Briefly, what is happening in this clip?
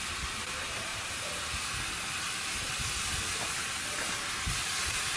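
Ammonium dichromate volcano decomposing after ignition: a steady hiss that slowly grows louder as the reaction throws up ash.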